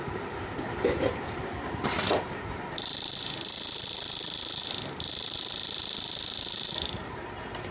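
High-voltage output of a homemade electric fishing inverter arcing, a loud high-pitched electric buzz in three bursts lasting about four seconds, after two sharp clicks. It is the spark of the two output leads brought together, which the maker warns should never be done.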